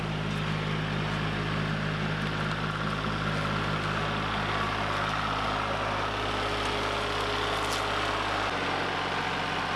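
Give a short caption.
A Kubota compact tractor's diesel engine running steadily as it drives.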